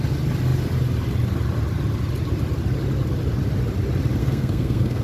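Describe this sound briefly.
MRT Vintage 400 motorcycle's engine running steadily under way, mixed with wind and road noise on the microphone.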